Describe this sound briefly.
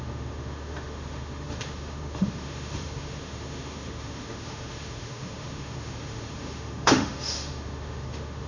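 Chalk writing on a blackboard.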